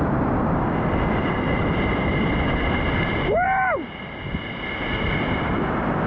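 Whitewater of the upper Ötztaler Ache rushing loudly around the kayak. About three and a half seconds in comes a brief voice call that rises and falls in pitch.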